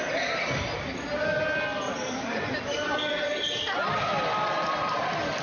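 Basketball bouncing on a hardwood gym floor during play, with players' and spectators' voices calling out in a large gymnasium.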